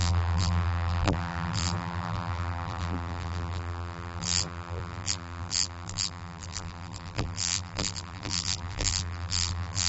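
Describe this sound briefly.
Ratchet wrench clicking in short, irregular runs as a bolt on the alternator bracket is turned.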